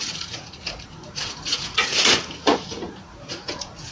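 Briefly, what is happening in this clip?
Paper rustling and crinkling in irregular bursts, with a few sharp knocks of tools or cans on the table: spray-paint art materials being handled.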